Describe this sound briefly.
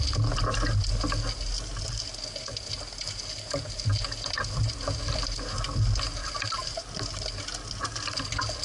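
Underwater sound picked up by a speargun-mounted camera in its waterproof housing: many scattered sharp clicks and crackles over an uneven low rumble of water moving against the housing.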